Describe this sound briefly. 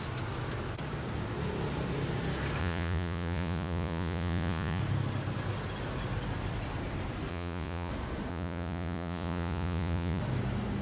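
Roadside street ambience: a steady rumble of traffic with vehicles passing, broken by a few light metal clinks.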